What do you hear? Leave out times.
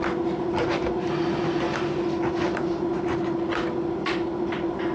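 Sharp, irregular clicks and knocks of tools and material being handled on a work table, over a steady low hum.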